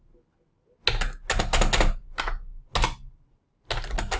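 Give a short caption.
Typing on a computer keyboard: short runs of keystrokes, a few keys at a time, with brief pauses between the runs.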